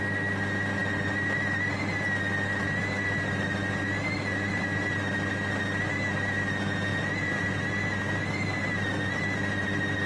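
Food processor motor running at speed with a steady high whine, grinding raw pork, starch and water into a smooth paste (giò sống) for pork roll.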